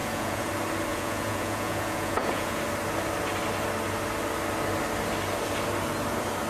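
Ormac shoe lasting machine running with a steady mechanical hum, with a single click about two seconds in.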